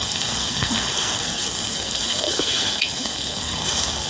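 Beaver meat sizzling faintly on a small grill as basting seasoning is brushed on and drips into the fire. A single sharp click about three seconds in.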